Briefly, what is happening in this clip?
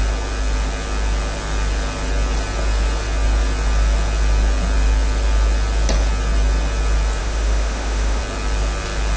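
Steady, low electrical mains hum in the sound system's audio feed.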